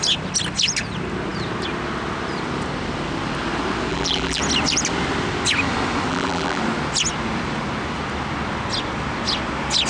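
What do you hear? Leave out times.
Eurasian tree sparrows chirping.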